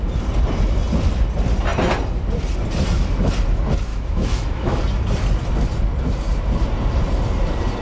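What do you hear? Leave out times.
Loaded covered hopper cars of a freight train rolling past close by at steady speed: a heavy, continuous rumble of wheels on rail, with scattered sharp metallic clanks and squeals.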